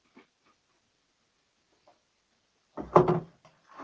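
Household objects being handled: a few faint taps, then a short clatter of knocks about three seconds in.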